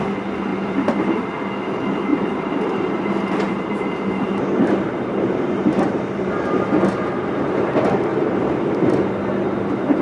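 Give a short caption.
Lodaya passenger train heard from inside its first-class carriage while running at speed: a steady rumble of wheels on the rails with a constant low hum, and scattered clicks and knocks.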